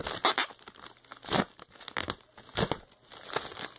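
Plastic packaging crinkling and rustling in a run of short bursts as it is handled and pulled apart. The loudest crinkles come about one and a half seconds in and again near three seconds.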